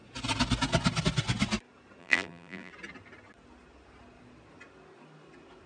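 Onion being grated on a flat metal grater: quick, even scraping strokes, about nine a second, for about a second and a half, followed by one sharp knock.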